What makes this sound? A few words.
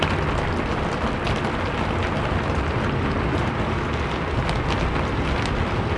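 rain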